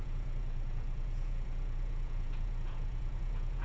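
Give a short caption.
Heavy diesel engine running with a low, steady rumble.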